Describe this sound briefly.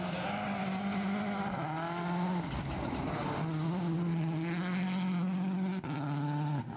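Rally cars' turbocharged four-cylinder engines at full throttle on a gravel stage. The engine note climbs and drops again and again through gear changes and lifts off the throttle.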